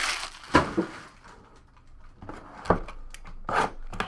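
Plastic trading-card packaging crinkling and rustling in the hands. Several short, sharp tearing rips come in the last second and a half, after a quieter moment in the middle.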